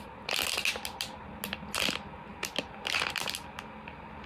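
Clear plastic packaging crinkling in several short bouts, with small clicks in between, as a squishy toy is squeezed through the bag.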